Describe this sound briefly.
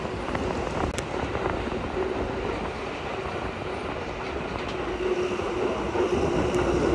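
Red Tokyo Metro Marunouchi Line 2000-series subway train running over the open-air river bridge at Ochanomizu, wheels clacking on the rails.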